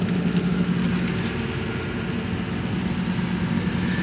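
Hyundai Robex 215 excavator's diesel engine running steadily, heard from inside the cab, with a few light clicks in the first second or so.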